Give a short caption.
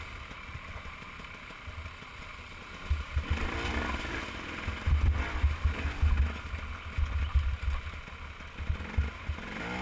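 KTM enduro motorcycle engine revving up and down again and again as the bike is ridden over a rough, rocky trail, with heavy wind buffeting on a helmet-mounted microphone and knocks from the bumpy ground.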